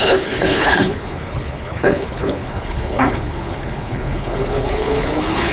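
Crickets trilling steadily in the background, with a couple of soft knocks like cutlery on plates.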